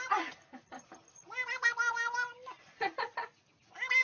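Tabby cat meowing in a series of calls: a short one, then a long call held on one pitch, a few short cries, and another call starting near the end.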